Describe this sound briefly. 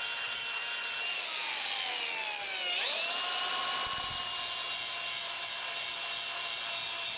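Cordless Milwaukee M18 angle grinder running with a steady high whine as its wheel grinds the carbide teeth on a stump grinder's cutter wheel, sharpening them.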